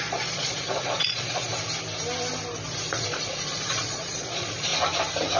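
Metal parts of an HX40W turbocharger cartridge clinking and scraping as it is taken apart by hand and the turbine wheel and shaft come out of the bearing housing. A few sharp metal clicks, the loudest with a short ring about half a second in and another around two and a half seconds in.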